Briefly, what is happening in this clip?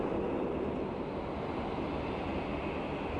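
Steady rumble and hiss of a Boeing 787-10's jet engines as the airliner taxis, with a faint high whine above it.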